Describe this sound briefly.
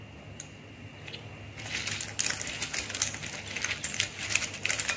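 Clam shells clicking and clattering against each other and a glass bowl as they are tossed by hand in dry spice powder.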